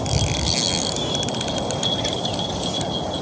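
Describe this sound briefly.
Spinning reel being cranked to wind in line, its gears giving a fast run of fine ticks.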